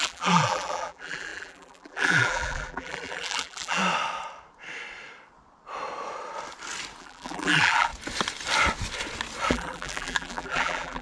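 Mountain biker breathing hard, with a deep, voiced exhale falling in pitch about every two seconds, over the clatter and knocking of an Ibis Ripmo mountain bike riding over rocks.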